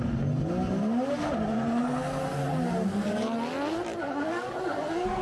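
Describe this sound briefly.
Drift car engines revving hard, the note rising and falling again and again as the throttle is worked through a drift run, with tyre squeal.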